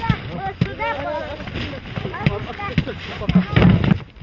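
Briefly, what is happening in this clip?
Voices of people talking.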